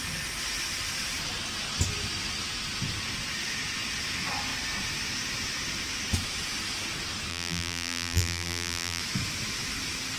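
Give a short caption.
Automatic coffee capsule filling and sealing machine running, with a steady hiss from its pneumatic air system and occasional sharp clicks.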